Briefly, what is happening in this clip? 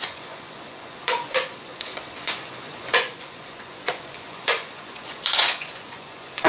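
Packing tape being pulled off a handheld tape-gun dispenser and torn off in short strips: about ten brief, separate rasps and snaps.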